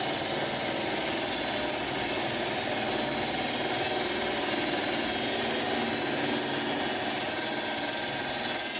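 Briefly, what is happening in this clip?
Portable band sawmill running, its band blade sawing lengthwise through a pear log with a steady hiss over the motor's drone.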